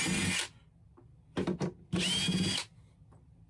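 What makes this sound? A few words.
cordless drill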